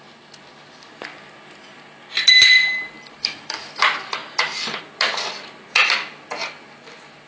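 A spoon strikes with one loud, ringing metal clink, then scrapes thick ground coconut chutney out of a mixer-grinder jar into a bowl in six or seven short strokes.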